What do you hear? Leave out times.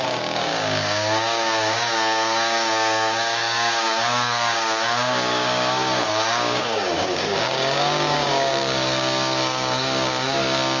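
Stihl two-stroke chainsaw cutting into a wooden log, making roughing cuts for a carving.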